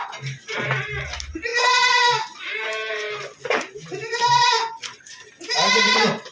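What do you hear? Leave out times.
Sojat goats bleating.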